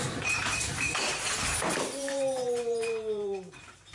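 Glass bottles in hanging crates clinking and smashing in a few sharp knocks, followed by a long whine that falls slowly in pitch for about a second and a half.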